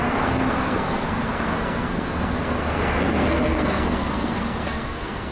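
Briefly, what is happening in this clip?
Road traffic sound: vehicles passing with a low engine hum and a hiss that swells and fades several times.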